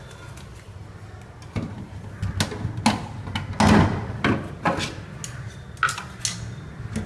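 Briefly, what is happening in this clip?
Irregular plastic clicks and knocks as the lower service cover of an IFB front-loading washing machine is pried off and handled to reach the drain filter and drain hose.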